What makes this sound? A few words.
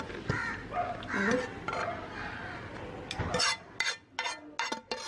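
utensils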